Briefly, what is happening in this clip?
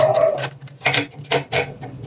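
Plastic sink wrench clicking, knocking and scraping against metal nuts and fittings under a bathroom basin as a fitting is tightened. The clicks come irregularly.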